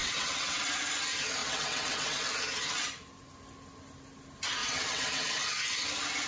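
Steel blade of an Edo-style usuba knife being ground on a whetstone: a steady scraping hiss that breaks off for about a second and a half near the middle, then resumes.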